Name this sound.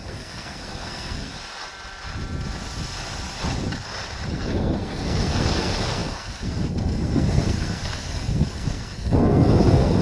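wind and skis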